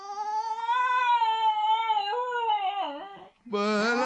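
Cocker spaniel howling along to its owner's humming, in one long high howl that rises a little, holds, then wavers and drops before stopping about three and a half seconds in. Low human humming starts again just before the end.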